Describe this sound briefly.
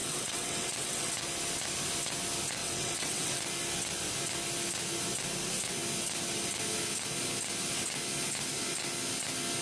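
Cold welding machine set to mode 2.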